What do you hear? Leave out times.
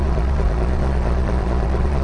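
Diesel engine of a 1997 John Deere 648G log skidder running steadily while the machine is driven, heard from inside the cab.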